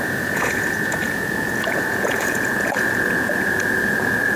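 American toads trilling: one long, steady, high trill that runs on without a break, with a slightly higher-pitched trill taking over right at the start. A single sharp tap sounds about three seconds in.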